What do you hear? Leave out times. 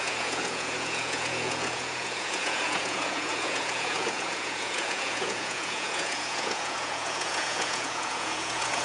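Model passenger train's cars rolling past on outdoor garden-railway track.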